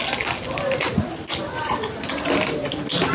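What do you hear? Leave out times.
Wet, close-miked eating sounds: lip smacks, sucking and chewing as curried duck meat is gnawed off the bone by hand, with many sharp, irregular clicks.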